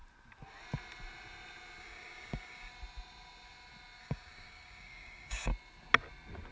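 Underwater recording: a steady, high whine of several tones sets in about half a second in, with a few sharp clicks and knocks scattered over it, the loudest near the end.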